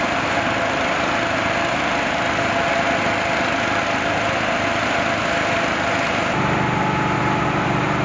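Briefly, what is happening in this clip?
An engine running steadily under a constant hiss.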